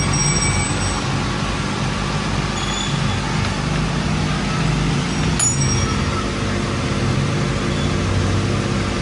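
Steady low mechanical rumble with a hiss over it, with one sharp click about five and a half seconds in.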